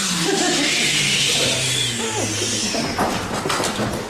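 A group of adults quietly laughing and murmuring as they sit back down, with some rustling and a few knocks near the end.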